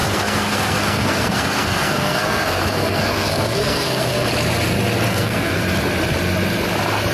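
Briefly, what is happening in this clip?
Outboard motors of wooden river longboats running steadily under way, their hum wavering slightly, with water rushing along the hulls.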